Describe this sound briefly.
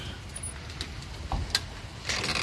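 Pickup truck fire crackling faintly, with scattered sharp pops.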